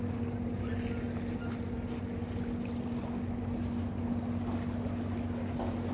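A steady low engine hum over a faint even hiss of wind and water.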